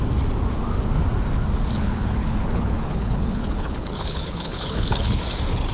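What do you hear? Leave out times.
Wind buffeting the microphone while riding an e-bike fitted with a Bafang BBS02 mid-drive motor, with the motor's faint hum rising and falling in pitch underneath.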